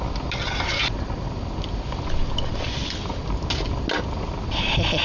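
Metal spoon scraping and clinking against a stainless steel pot on a small camping gas stove, with several sharp clinks, the loudest about three and a half seconds in, over a steady low rumble.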